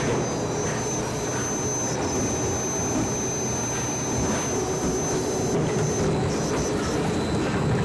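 Spindleless rotary veneer peeling machine with twin drive motors running loud and steady while peeling a hardwood log, with a steady high whine that cuts out about five and a half seconds in.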